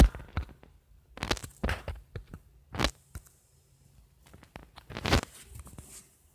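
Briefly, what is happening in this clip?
A series of sharp knocks or taps, about half a dozen, spaced irregularly with quiet gaps between them. The first is the loudest, and there is a longer pause before the last.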